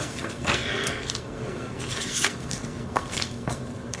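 Hands handling foil-wrapped trading card packs and foam packing peanuts in a cardboard box: faint rustling with a few scattered light crinkles and clicks.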